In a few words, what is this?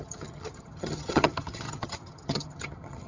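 cardboard box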